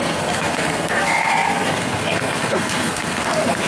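Steady wind noise on the microphone, with a short steady-pitched call about one and a half seconds in and a few faint scattered knocks.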